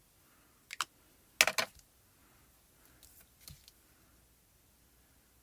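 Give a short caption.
Scattered clicks and knocks of a clear acrylic stamp block with a photopolymer stamp being handled and set down on the craft mat, with the card being moved.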